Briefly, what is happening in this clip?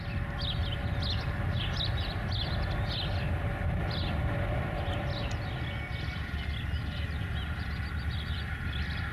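Outdoor birdsong, many short quick chirps from several birds, over a low steady rumble.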